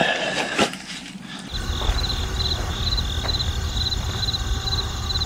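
A few small clicks and rattles of handling, then, about one and a half seconds in, outdoor sound: a low rumble of wind on the microphone and a high, short chirping repeated about twice a second from an animal.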